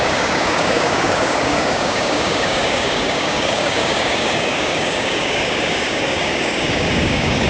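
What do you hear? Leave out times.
Large waterfall and its river rapids: a steady, unbroken rush of falling and churning water.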